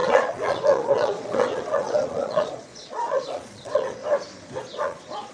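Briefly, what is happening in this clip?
Dogs barking over and over.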